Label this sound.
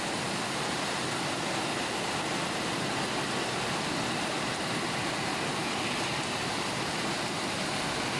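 rain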